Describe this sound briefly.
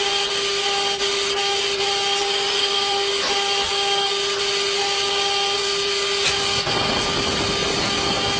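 CNC engraving machine's spindle running at a steady high speed while the cutter engraves letters into a metal disc.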